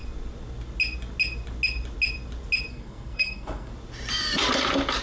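Lockly smart safe PIN Genie keypad giving about seven short high beeps, one per key press, roughly half a second apart. Near the end comes a longer burst of mechanical noise as the safe unlocks and its lid swings open.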